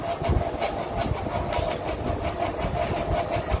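Electric fan running: a steady hum with an uneven low rumble of its air buffeting the phone's microphone.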